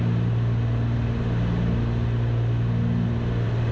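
Cessna 310's twin piston engines and propellers heard from inside the cockpit in cruise flight: a steady low drone.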